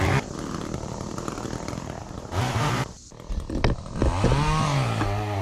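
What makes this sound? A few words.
chainsaw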